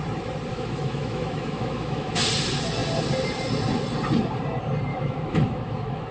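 Interior sound of a refurbished Osaka Metro 66 series train car: a steady low rumble, with a short burst of air hiss about two and a half seconds in and a single knock a little after five and a half seconds.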